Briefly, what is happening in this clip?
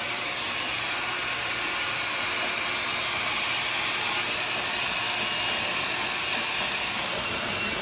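Electric hand mixer running on its lowest speed, its beaters whirring steadily through batter in a plastic container with a thin motor whine.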